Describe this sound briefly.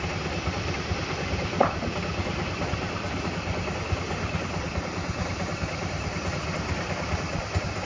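Steam traction engine running steadily while belted to a sawmill, with a low, even, rhythmic beat.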